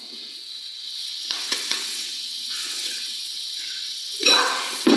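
Free-range eggs being cracked against the rim of a plastic bowl: a few light clicks, then several sharp knocks near the end, over a steady hiss.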